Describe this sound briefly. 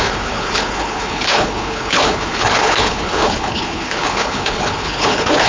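Large plastic diffuser sheet from an LCD TV backlight being handled and pulled away, flexing and crackling in a series of sharp cracks and knocks, over a steady background hum.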